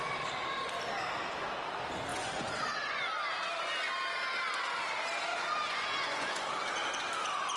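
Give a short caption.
Sports-hall sound of badminton play: rubber-soled shoes squeaking in short chirps on the wooden court floor, with sharp clicks of rackets hitting the shuttlecock, over a steady echoing babble of voices from the surrounding courts.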